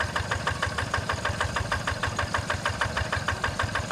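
Single-cylinder diesel engine of a two-wheel hand tractor running steadily with a rapid, even chugging beat as it works the flooded rice paddy.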